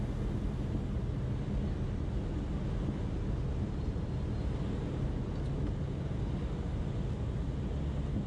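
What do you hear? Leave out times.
Cabin noise of a Mooney single-engine piston airplane landing: a steady drone of engine and propeller with rushing wind.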